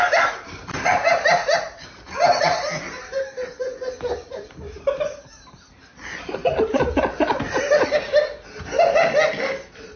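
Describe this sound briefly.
People laughing hard in repeated bursts of belly laughter, with a short lull before the laughter starts up again.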